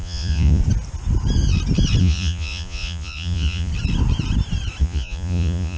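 A large flock of harbor waterbirds, gulls and ducks, calling at once: many overlapping high calls, busiest in the middle of the stretch. Wind rumbles on the microphone underneath and is the loudest part.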